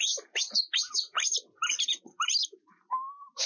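Baby macaque screaming in distress, a fast run of short high-pitched squeals, about three a second, as its mother holds it down and refuses it milk.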